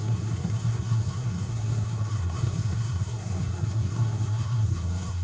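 Harsh industrial noise played from a 7-inch vinyl record on a turntable: a steady, loud wall of heavily distorted low-pitched rumble with a hiss above it.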